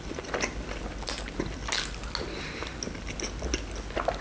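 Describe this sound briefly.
A man biting into and chewing a deep-fried beef cheburek, its crisp fried crust crunching. Short crunches and clicks come irregularly throughout.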